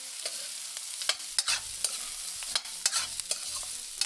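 Sliced radish, onion, garlic and ginger sizzling as they sauté in a stainless-steel wok. A metal spoon stirs and scrapes them, clinking against the pan in irregular ticks. The sound cuts out for a split second near the end.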